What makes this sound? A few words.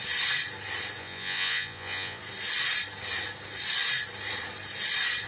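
coffee roaster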